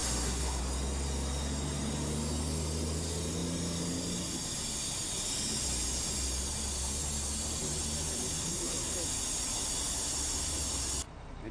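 Compressed air hissing loudly from a dump truck's air brake chamber, over the truck's engine idling; the hiss cuts off suddenly near the end. The chamber is gone: its rubber diaphragm has failed and leaks air when the brake is applied.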